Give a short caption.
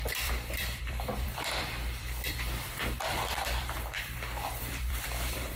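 Bedding being handled: a comforter rustles in short, irregular bursts as it is smoothed and tucked, with scattered light taps and clicks.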